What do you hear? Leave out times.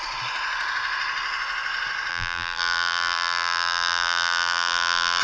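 A Bachmann OO gauge class 150 model train running, its DCC sound decoder playing diesel railcar engine sound through the model's speaker. Over this comes a continuous wavering squeal from a squeaking wheel, the sign that the wheels need oiling.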